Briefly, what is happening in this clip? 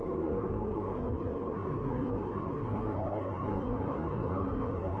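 Interior running sound of a JR Hokkaido 731-series electric train motor car with Hitachi IGBT VVVF traction control: steady wheel-on-rail and motor noise at speed.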